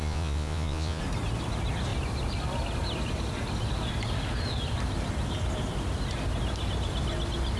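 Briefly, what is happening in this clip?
Outdoor background: a steady low rumble with faint, scattered high chirps and short trills.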